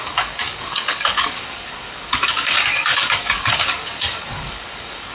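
Computer keyboard being typed on in short runs of key clicks, with a pause between the runs; the clicks thin out and stop well before the end.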